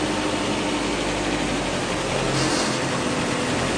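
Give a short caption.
Crawler rotary drilling rig's engine running steadily.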